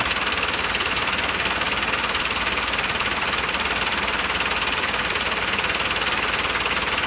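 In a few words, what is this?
tractor engine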